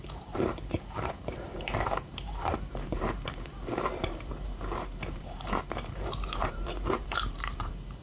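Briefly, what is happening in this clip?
Close-miked biting and chewing of a soaked white block of edible chalk-type mineral: wet crunches and crackles bite after bite, with mushy chewing between.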